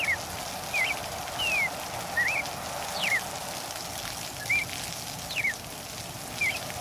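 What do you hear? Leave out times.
Steady rain hiss with a cardinal calling over it.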